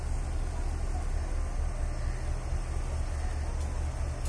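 Steady low engine rumble of a boat on the river, running at an even pace.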